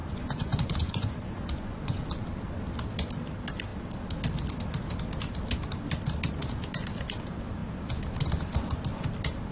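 Computer keyboard typing: irregular keystrokes as a line of code is entered.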